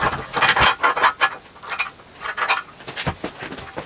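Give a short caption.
Steel pins and a spring-ring lynch pin being handled and fitted, with irregular metal clicks, clinks and scrapes throughout.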